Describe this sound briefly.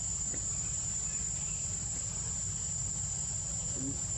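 Steady, unbroken high-pitched drone of insects.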